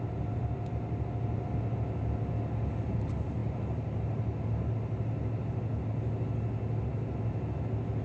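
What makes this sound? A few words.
bus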